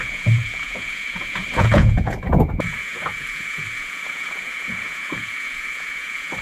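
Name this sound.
boat gear handling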